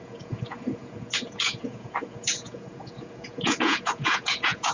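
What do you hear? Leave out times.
Close-miked wet chewing and mouth smacks of a big mouthful of macaroni and cheese.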